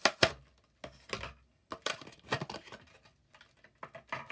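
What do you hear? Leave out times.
A toy car's blister pack being torn open by hand: the plastic bubble and card backing crackle and snap in irregular sharp bursts.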